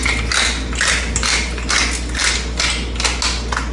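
Hand-twisted pepper mill grinding peppercorns: a run of short crunching clicks, about three a second, as the top is turned back and forth.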